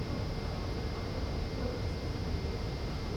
Ascolto il tuo cuore, città, I listen to your heart, city. Several chapters **SCROLL DOWN FOR ALL RECORDINGS** - Evening, first day of students college re-opening in the time of COVID19 Soundscape
"Evening, first day of students college re-opening in the time of COVID19" Soundscape
Chapter CXXII of Ascolto il tuo cuore, città. I listen to your heart, city
Tuesday, September 1st, 2020, five months and twenty-one days after the first soundwalk (March 10th) during the night of closure by the law of all the public places due to the epidemic of COVID19.
Start at 10:36 p.m. end at 11:29 p.m. duration of recording 52’51”
The student's college (Collegio Universitario Renato Einaudi) opens on this day after summer vacation.